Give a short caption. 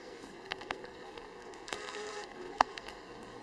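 Bonfire crackling with scattered sharp pops, and two brief hissing rushes.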